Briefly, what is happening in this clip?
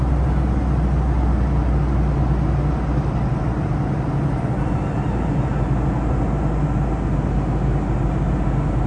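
Steady, loud low rumble of an airliner cabin in flight: jet engine and airflow noise.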